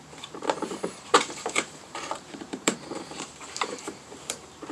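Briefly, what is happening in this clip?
Hand work on the carburetor of a Holzfforma G660 chainsaw: irregular clicks, taps and knocks of plastic and metal parts being handled and worked loose.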